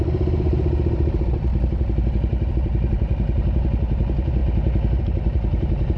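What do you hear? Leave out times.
Ducati Diavel's L-twin engine running steadily as the motorcycle rides along, heard from a camera mounted on the bike.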